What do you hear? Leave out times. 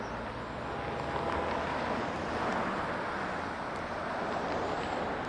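Road traffic on a two-lane highway.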